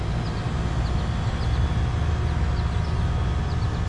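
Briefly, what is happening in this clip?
Outdoor field ambience.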